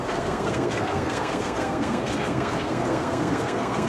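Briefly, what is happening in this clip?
Narrow-gauge forest railway train running.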